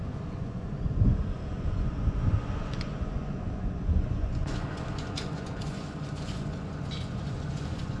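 Chainsaw idling steadily, with a few sharp clicks and knocks over it.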